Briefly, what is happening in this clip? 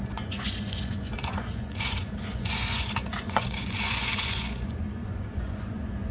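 Whole spices and a metal fork clicking and rattling against a ceramic plate and a grinder jar. The clicks are scattered.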